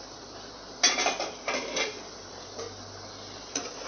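Metal slotted spatula stirring and scraping partly cooked potato cubes in a nonstick pan over a faint sizzle: a cluster of clinks and scrapes about a second in, then a couple of single taps.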